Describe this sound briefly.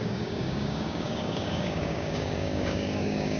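Motorcycle engine running under way.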